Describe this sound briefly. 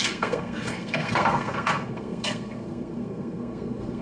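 A handful of light knocks and clicks of things being handled on a kitchen table.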